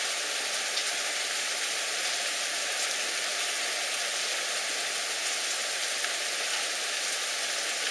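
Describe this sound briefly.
Heavy rain pouring down in a steady, even hiss with no letup.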